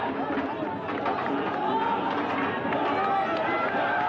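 A large crowd of spectators: many overlapping voices chattering and calling out, with a few longer shouts standing out.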